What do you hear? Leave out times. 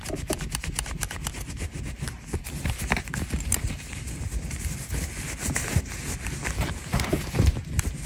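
A terry-cloth towel rubbing and wiping a gold-toned metal MCM belt buckle right up against the microphone: an uneven run of scuffs and small knocks over a low handling rumble.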